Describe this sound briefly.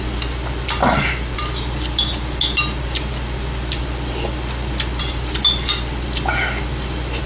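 Metal spoon clinking against a ceramic bowl during eating: scattered short ringing clinks.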